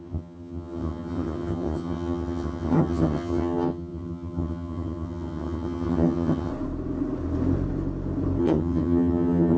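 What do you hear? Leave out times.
Car engine and road noise heard from inside the cabin as the car drives slowly along a street, the engine note rising and falling as it pulls away and changes speed. A few short knocks and rattles sound through it.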